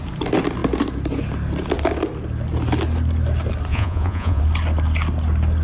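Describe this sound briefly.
A golden retriever biting and crunching into a raw green bell pepper.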